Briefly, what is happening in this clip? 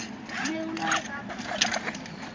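Nylon webbing of a scuba weight belt being threaded through the slots of a lead weight, giving several short scraping and clicking handling sounds.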